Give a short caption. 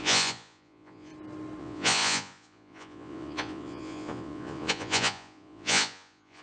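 Socket ratchet clicking in short bursts while tightening a leaf-spring shackle bolt on a golf cart's rear suspension, with a wrench on the nut.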